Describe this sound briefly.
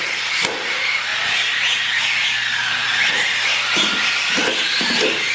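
Several radio-controlled UTV trucks racing, their electric motors whining and rising and falling in pitch as they speed up and slow down.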